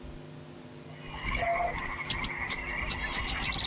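Wildlife ambience of frogs calling and insects chirring, coming in about a second in with high rapid ticks that grow busier toward the end.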